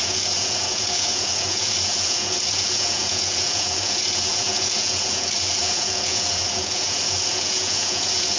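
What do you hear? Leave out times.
Home-built vacuum cocoa winnower running: a vacuum motor's steady suction hiss and hum through PVC pipes, with cracked cacao bean pieces rattling down the pipe while the light husks are drawn off.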